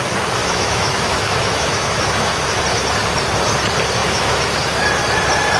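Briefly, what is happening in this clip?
Insects chirping in a high, rapid, evenly repeating pulse over a steady rush of stream water.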